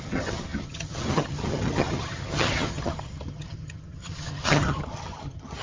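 Irregular knocks and rustling as a spinning rod and gear are handled aboard a kayak, with the loudest knock about five seconds in.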